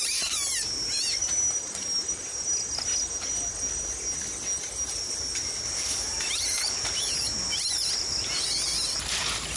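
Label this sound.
animal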